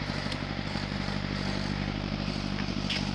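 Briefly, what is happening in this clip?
Motorcycle engine running at a steady pitch, gradually fading away over the first two-thirds.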